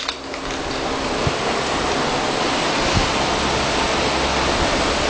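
Aerosol spray paint can spraying a light dust coat, a steady hiss that builds over the first second and then holds.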